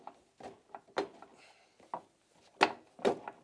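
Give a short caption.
Hand wrench working a nut on a snowmobile's front spindle and A-arm joint.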